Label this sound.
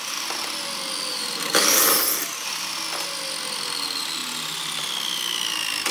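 miter saw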